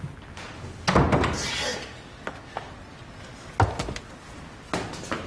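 An office door shuts with a thud about a second in. Scattered sharp knocks and clunks follow, the loudest about three and a half seconds in, as a window and a wooden desk drawer are handled.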